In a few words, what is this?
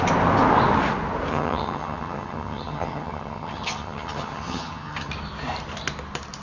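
chainsaw handling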